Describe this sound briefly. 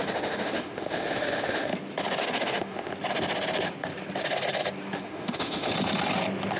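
Bristle shoe brush scrubbing back and forth over oiled leather White's boots in quick, uneven strokes, working the oil into the leather.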